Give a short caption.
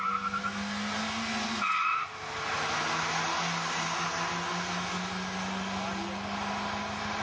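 Sedans racing at full throttle, heard from a moving car with loud wind and road rush.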